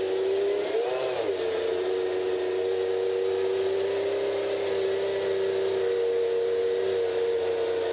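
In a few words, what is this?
racing car engine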